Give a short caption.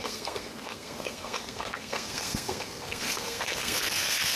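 Close-up crunching and chewing of a crispy Korean kimchi pancake (kimchijeon), heard as many short sharp crackles.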